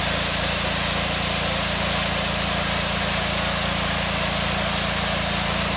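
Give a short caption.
Simpson PowerShot gas pressure washer's Honda engine running steadily under load while the wand's high-pressure jet hisses against brick steps.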